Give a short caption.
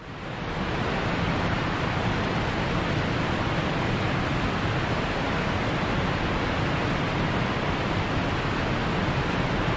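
Water spilling over a low concrete weir.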